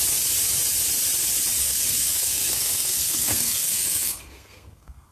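A loud, steady hiss that starts suddenly and cuts off abruptly after about four seconds.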